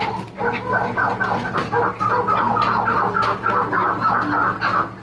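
Chukar partridge calling: a quick run of repeated clucking notes that starts about half a second in, goes on for about four seconds and then stops.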